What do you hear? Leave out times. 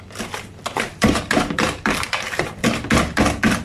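Wire whisk beating pancake batter in a glass mixing bowl, its wires clicking against the bowl with each stroke.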